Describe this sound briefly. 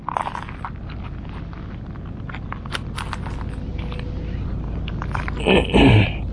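Footsteps crunching on loose gravel, with scattered clicks of small stones.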